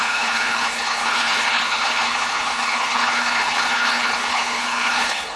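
Handheld craft heat gun running, a steady fan whir and rush of air with a constant hum, then switched off about five seconds in, its pitch dropping as the fan winds down.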